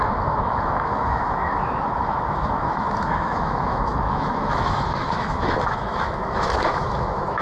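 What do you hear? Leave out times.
Footsteps on loose, steep forest ground, with dry leaves and twigs crackling underfoot, in irregular steps.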